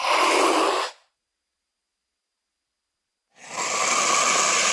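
Cougar hissing twice: a short hiss of about a second, then a longer one starting about three and a half seconds in.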